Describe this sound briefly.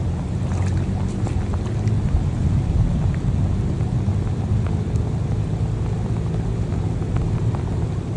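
Steady rain falling on shallow floodwater and grass, a constant patter over a low rumble.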